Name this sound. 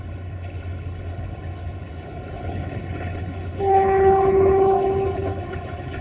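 train horn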